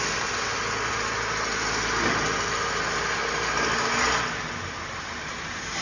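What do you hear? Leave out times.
A car stuck on glare ice, its engine running and wheels spinning in surges of hissing noise.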